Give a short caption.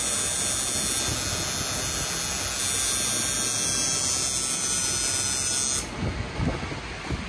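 Electric tattoo machine buzzing steadily as the needle works on skin.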